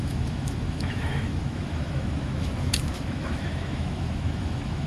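Steady low rumble with a few small, sharp clicks of metal pliers working a lure's hooks out of a bass's mouth, the sharpest about three seconds in.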